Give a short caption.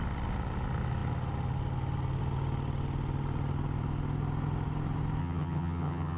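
1951 Vincent Rapide's 998 cc V-twin running at road speed, heard from the bike itself.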